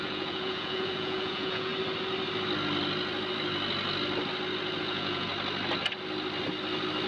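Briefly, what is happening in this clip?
JCB backhoe loader's diesel engine running steadily as its backhoe arm works.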